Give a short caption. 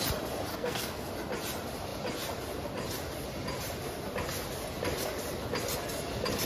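Paper doner-box forming machine running at production speed.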